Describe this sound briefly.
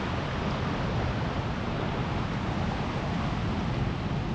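Steady rush of river water and waterfall spray.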